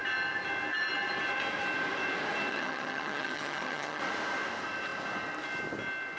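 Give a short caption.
AMT commuter train passing close by.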